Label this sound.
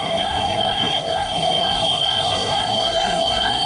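siren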